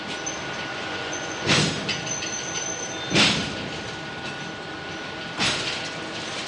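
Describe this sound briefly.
Railway coal hopper wagons moving on the track.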